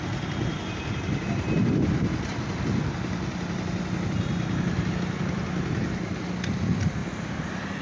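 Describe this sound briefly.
Road traffic: cars and motorbikes passing on a city road.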